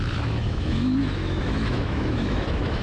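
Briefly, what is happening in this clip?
Motorcycle engine running under way on a dirt track, heard from the rider's own bike, a KTM 890 Adventure R Rally with its parallel-twin engine. The revs rise and fall through the ride over a steady rushing noise.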